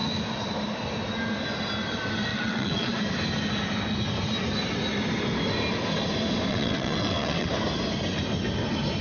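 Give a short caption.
Freight cars of a long manifest train rolling past: a steady, loud rumble and clatter of steel wheels on rail.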